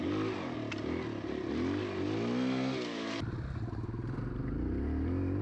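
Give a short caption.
Kawasaki KLX140 dirt bike's four-stroke single-cylinder engine, revving up and down with the throttle as it is ridden over a rough trail.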